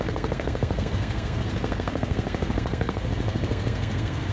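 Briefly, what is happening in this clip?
Helicopter in flight heard from on board: loud, steady rotor and engine noise with a rapid pulsing beat and a deep low rumble.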